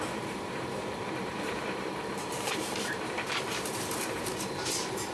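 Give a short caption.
DB Regional Express train running along the line, heard from inside the carriage.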